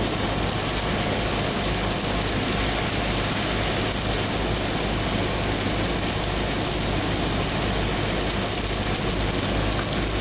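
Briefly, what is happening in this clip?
Steady in-car noise while driving on a wet highway in rain: engine and tyres on the wet road, with rain hitting the windscreen. The level stays even, with a constant low rumble underneath.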